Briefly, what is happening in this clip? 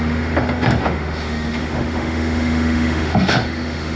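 The engine of a digging machine runs steadily at a constant speed. Several sharp clicks or knocks sound along the way.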